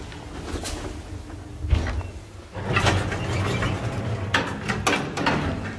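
Old KMZ passenger lift: the car's low hum dies away at the start, then its automatic sliding doors run shut, with a knock about one and a half seconds in, a rumble of the door drive, and clanks and clicks as the doors close.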